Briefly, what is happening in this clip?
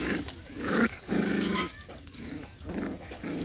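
Puppies play-growling while wrestling.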